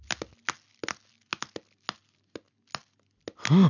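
Footsteps, a series of short sharp steps on a hard floor at about two a second, then a man's pained groan near the end.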